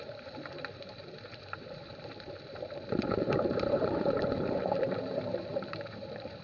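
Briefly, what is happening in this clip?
Scuba diver's exhaled bubbles rushing out of the regulator underwater.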